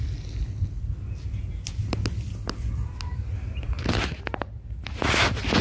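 Dry leaves and twigs crackling and rustling in scattered sharp snaps and short rustles, over a low rumble on the microphone.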